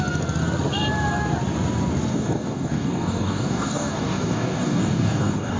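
Several motorcycle engines running together as the bikes ride along, a dense steady rumble, with men shouting over it.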